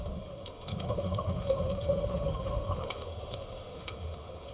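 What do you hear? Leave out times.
Underwater recording of scuba regulator exhaust bubbles.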